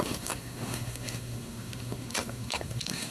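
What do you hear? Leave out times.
Old moth-eaten felt being torn by hand off a small wooden upright piano action part, a few soft tearing sounds.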